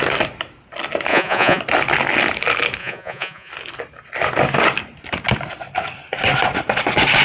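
Clear plastic wrapping crinkling in irregular bursts as it is pulled off a rolled-up poster, loudest near the end.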